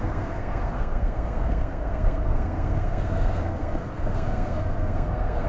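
Steady rush of wind and low engine-and-road rumble from a motorcycle under way, picked up by a lavalier mic on the rider's camera.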